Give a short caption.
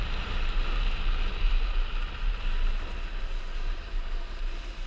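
Wind rushing over a helmet-mounted camera at speed, with a steady hiss from a speed trike's wheels rolling on asphalt; the level swells and dips a little as the ride goes on.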